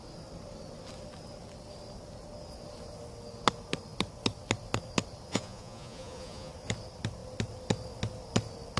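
Hammer tapping a metal sod pin through weed fabric into hard ground: two runs of about eight quick, light strikes, the first starting about three and a half seconds in and the second about three seconds later.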